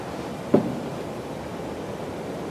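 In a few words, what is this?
lectern knock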